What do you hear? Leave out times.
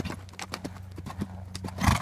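A young horse's hooves beating on the dirt surface of a round pen at trot and canter: a steady run of soft clip-clop footfalls.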